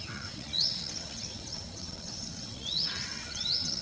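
Bird calls: a series of short, high, rising whistled notes, about five in all and roughly a second or two apart, over a steady low background rumble.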